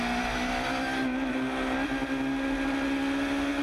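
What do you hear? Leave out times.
Suzuki GSX-R750 SRAD's inline-four engine at race pace, heard close to its exhaust silencer. It revs up through several gears, the pitch dropping sharply at each upshift.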